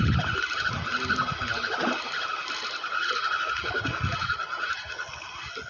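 Spinning fishing reel being cranked fast to bring in a hooked fish, a steady gear whirr that stops about five seconds in, over a few low knocks of the boat.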